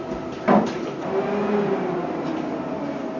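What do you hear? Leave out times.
Metal knocks and clanks on an aircraft's riveted airframe as a crew works the wing box into alignment with the fuselage.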